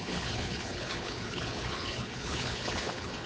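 Hands kneading a wet ground-beef mixture with egg and milk in a plastic bowl: faint wet squishing with a few small clicks.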